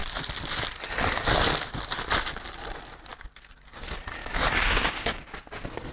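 Plastic bubble wrap crinkling and rustling in irregular bursts as it is unwrapped by hand, with a short lull about halfway.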